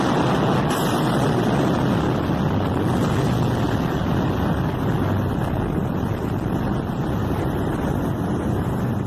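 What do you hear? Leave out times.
Blast of air from an explosion rushing down a tunnel and buffeting the microphone.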